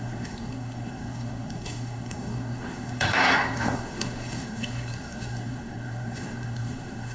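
Steady low hum, broken about three seconds in by one sharp clack of a metal kitchen utensil knocking against a wooden cutting board.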